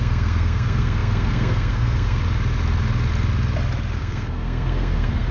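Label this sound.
motorcycle engine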